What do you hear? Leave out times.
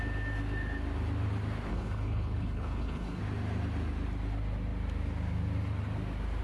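Shannon-class lifeboat's twin diesel engines and waterjets running under way as the boat passes close, a loud, steady low rumble.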